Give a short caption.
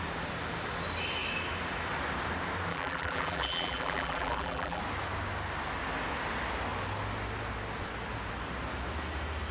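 Road traffic on a city street as a motorcade of police cars and SUVs drives past and pulls up: a steady wash of engine and tyre noise with a low engine hum.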